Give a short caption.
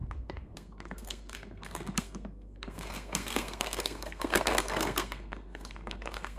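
Plastic snack packets crinkling as they are handled and laid out one after another, in irregular bursts with short pauses between them.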